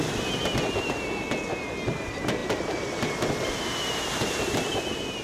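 Aerial fireworks display: a continuous rumble of shell bursts and crackle, cut by many sharp bangs. Two long, high whistles slowly fall in pitch, one starting just before the other has ended and another about three and a half seconds in.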